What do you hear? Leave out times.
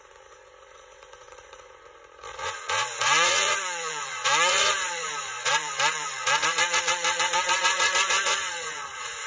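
Homelite two-stroke chainsaw running with its muffler removed: idling, blipped a few times.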